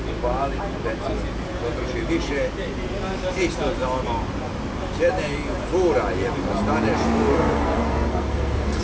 venloer / simrockstr. - street sounds
sounds at the street corner